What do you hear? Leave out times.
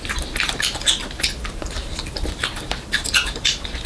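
Close-miked eating sounds: a person chewing and gnawing pork ribs. Many short, sharp clicks and smacks come a few at a time.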